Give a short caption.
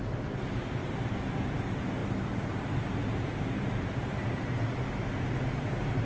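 An R142 subway car running, heard from inside the car: a steady, even rumble with a strong low hum.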